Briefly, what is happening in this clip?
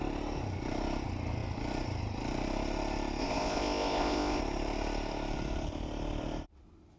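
Quad (ATV) engine running steadily as it is ridden, loud and close.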